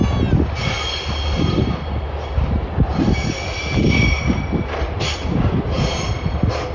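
Coal wagons of a freight train rolling past with a steady low rumble and irregular knocks from the wheels on the rails. Several high-pitched wheel squeals come and go: a long one at the start, another about half a second in, a longer one around the middle, and three short ones near the end.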